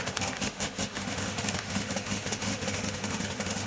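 Ford 9600 pulling tractor's engine running at low revs as the tractor rolls slowly, a steady low drone with a rapid, uneven crackle.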